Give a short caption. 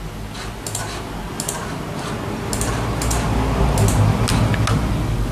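Scattered clicks of a laptop keyboard and touchpad, over a low rumble that slowly grows louder.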